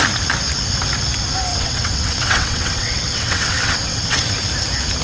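Steady high-pitched drone of insects, with a few sharp clicks from a knife cutting fruit and leaves on a stone slab.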